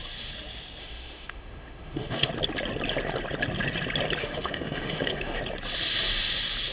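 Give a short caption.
Scuba diver breathing underwater through a regulator.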